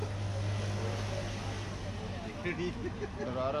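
A steady low hum runs through the first two and a half seconds. Voices talk over it in the second half.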